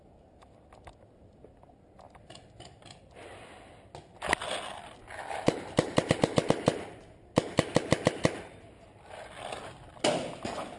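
Paintball markers firing rapid strings of shots, several a second, in bursts from about four and a half seconds in.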